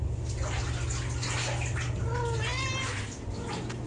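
Domestic longhair cat giving one drawn-out meow about two seconds in, its pitch rising and then falling.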